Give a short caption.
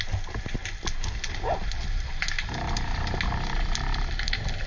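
Underwater ambience heard through a speargun-mounted camera.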